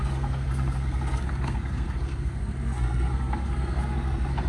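Heavy diesel engine of earthmoving machinery running steadily at a low, even pitch.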